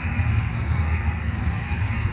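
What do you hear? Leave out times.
Night insects trilling steadily in one high continuous note that breaks off for a moment a few times, over a faint low background rumble.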